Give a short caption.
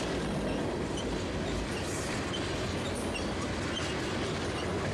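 Freight cars of a mixed manifest train rolling past close by: a steady loud rolling noise of steel wheels on the rails, with a few sharper clanks.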